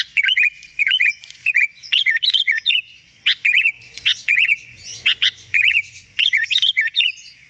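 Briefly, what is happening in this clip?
Sooty-headed bulbul singing busily.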